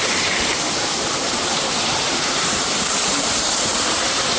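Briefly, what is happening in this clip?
Waterfall.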